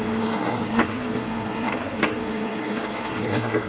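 Automatic earphone-plug soldering machine running: a steady electrical hum, with sharp mechanical clicks about a second in, a little past two seconds, and a couple more near the end.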